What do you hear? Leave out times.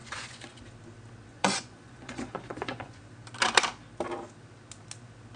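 Paper shipping label and mailer being handled at a desk: irregular light clicks, taps and paper noises.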